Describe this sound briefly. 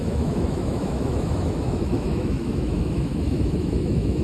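Wind rumbling on the phone microphone mixed with the wash of surf on a sandy beach.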